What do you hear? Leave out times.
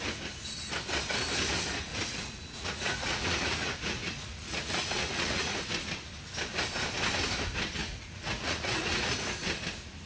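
Empty steel coal hopper cars of a freight train rolling past over rail joints and crossing diamonds.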